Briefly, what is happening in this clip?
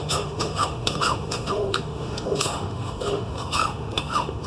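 Wavy potato chips crunching as a person bites and chews them, an irregular run of crisp crackles close to the microphone.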